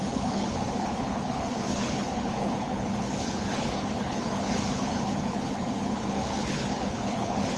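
Steady mechanical hum and noise of a large service garage, with a few light clinks of hand tools being worked in an engine bay.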